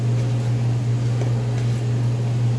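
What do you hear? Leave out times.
Fried chicken wings, cheese sticks and fries tipped from a stainless mesh strainer onto a plate and arranged by hand.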